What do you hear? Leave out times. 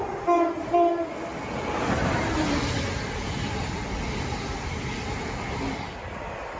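A passenger train's horn sounding a quick string of short toots.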